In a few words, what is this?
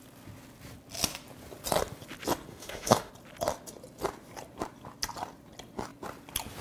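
chewing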